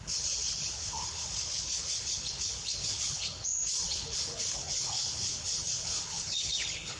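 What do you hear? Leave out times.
A high, fast-pulsing chirring call from a wild animal.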